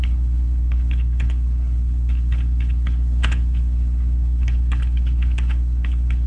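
Computer keyboard being typed on: irregular keystroke clicks in short runs, over a steady low electrical hum.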